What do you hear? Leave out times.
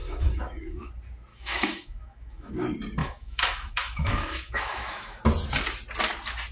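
A pen scratching across paper in short strokes while writing.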